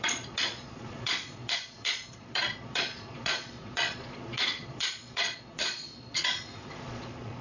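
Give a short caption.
Metal-on-metal hammer blows at the valve of a steel gas cylinder, struck to loosen the valve.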